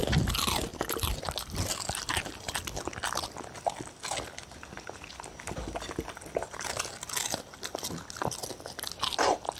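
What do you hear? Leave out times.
Two dogs eating cereal with pet milk from a wooden bowl: irregular crunching and chewing, with tongues lapping and licking at the bowl.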